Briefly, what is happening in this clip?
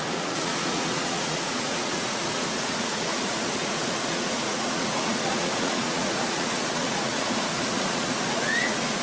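Waterfall plunging into a rock pool: a steady, even rush of falling water.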